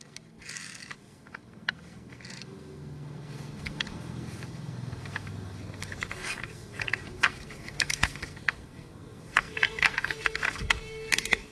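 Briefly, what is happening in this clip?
Die-cast toy SUV being handled: its doors clicking open and shut, with small metal and plastic taps and clicks.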